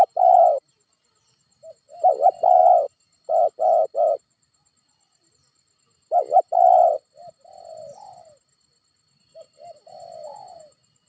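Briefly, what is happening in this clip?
Spotted dove cooing.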